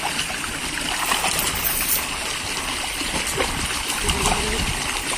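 Pond water sloshing and trickling as men wading in an earthen fish pond haul a seine net toward the bank. The sound is a steady wash of water with small splashes scattered through it.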